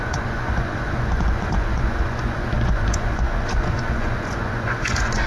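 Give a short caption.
Scattered light clicks and taps of metal tweezers handling a small surface-mount component against a circuit board, over a steady low background hum.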